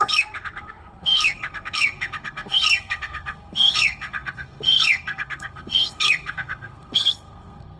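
Grey francolin (desi teetar) giving its loud territorial call: a run of about eight harsh calls, roughly one a second, each a sharp falling note followed by a quick stutter of short notes.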